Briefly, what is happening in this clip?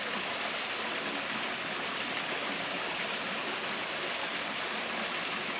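Mountain stream water running steadily over rocks.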